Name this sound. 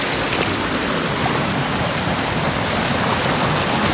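river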